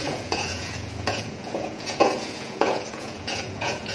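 A metal spoon stirring chunks of beef in thick spiced gravy in a metal pot, with irregular scrapes and clinks of the spoon against the pot's side and bottom, roughly once or twice a second.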